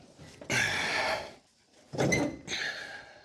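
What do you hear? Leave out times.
Scattered metal clanks and knocks, with some scraping and rustling, as a 360 Magnum V8 hanging from a shop crane's chain is shifted and worked down toward its motor mounts.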